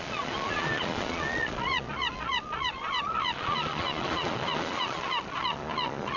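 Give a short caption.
A flock of birds calling.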